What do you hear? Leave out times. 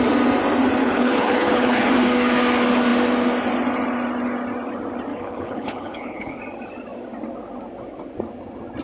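Class 91 electric locomotive of an InterCity 225 set moving slowly past a platform.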